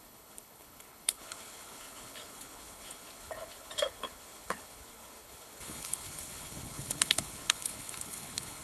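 Cast-iron Petromax dutch oven's lid and wire bail handle clanking a few times about four seconds in. From about six seconds, campfire coals crackle and pop around the pot.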